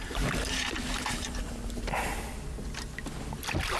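Water splashing and small knocks against an aluminium fishing boat as a hooked pike is brought alongside to be netted. A steady low hum runs under it and fades about halfway, and there is a louder knock near the end.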